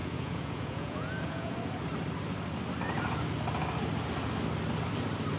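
Steady low rumble of night-market ambience heard from a turning carousel, growing slightly louder about halfway through. A few faint gliding whistle-like tones and distant voices sit over it.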